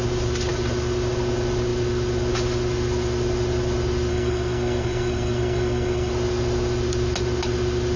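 A car engine idling, a steady low hum with a few short clicks near the end.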